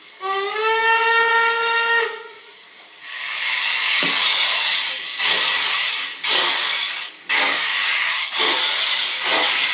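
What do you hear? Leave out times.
Sound decoder of a gauge 0 model Class 64 steam tank locomotive, playing through its small on-board speaker.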